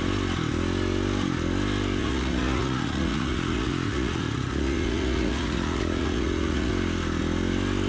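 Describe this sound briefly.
Dirt bike engine heard close up while riding, its pitch rising and falling over and over as the throttle is worked on rocky singletrack.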